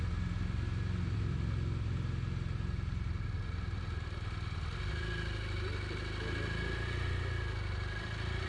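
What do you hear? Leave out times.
Motorcycle engine running at low road speed, a steady low rumble whose pitch rises and falls as the rider opens and closes the throttle.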